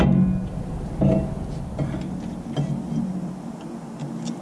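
Needle-nose pliers ticking against a rear brake caliper piston as they are worked into it to turn it. A few light metallic clicks, the clearest about a second in, with softer ones later.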